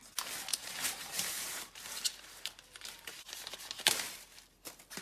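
Thin plastic carrier bag and wrapping crinkling and rustling as a string-tied package is handled and a knife cuts through the butcher's string. The sound comes in irregular bursts of scrapes and snaps, the sharpest a little past three and a half seconds in.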